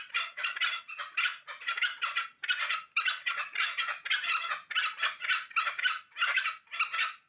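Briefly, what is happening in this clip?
Green junglefowl calling without a break: a loud, dense, fast chatter of short calls. The title takes this for the birds' characteristic call when they are in breeding condition at night.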